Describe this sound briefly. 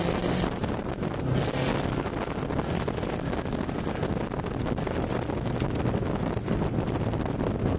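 Heavy wind buffeting on a microphone held out of a fast-moving car's window, over the car's engine and road noise.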